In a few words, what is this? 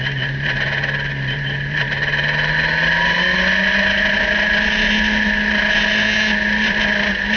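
race car engine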